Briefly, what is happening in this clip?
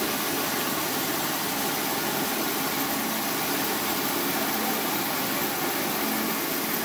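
Small electric rice milling machine running with a steady, dense mechanical noise as paddy is milled.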